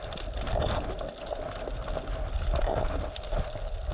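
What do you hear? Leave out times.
Water sloshing and gurgling.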